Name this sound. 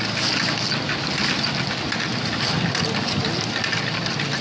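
footsteps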